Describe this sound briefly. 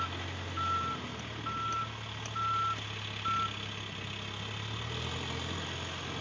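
Case backhoe loader's diesel engine running and working under load.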